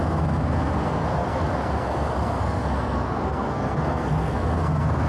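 Freeway traffic noise: a steady roar of passing vehicles, with a deeper rumble that swells twice as heavier vehicles go by.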